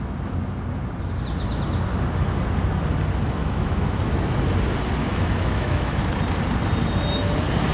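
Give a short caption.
A car drawing near and pulling up to the curb.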